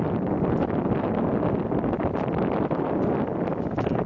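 Steady, loud wind buffeting the microphone on a small sailboat under way in a stiff breeze.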